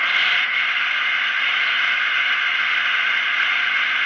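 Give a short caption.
Steady driving noise of a vehicle travelling along a road, picked up by the onboard camera's own microphone: an even, thin hiss and hum with almost no bass.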